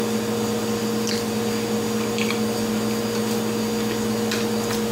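A steady electrical hum from kitchen appliances, with a few faint light clicks of a fork against a plate while eating.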